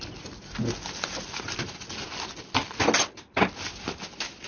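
Plastic bubble wrap crinkling and rustling under fingers as it is picked at and pulled open, a dense run of small crackles with a few louder ones about three seconds in.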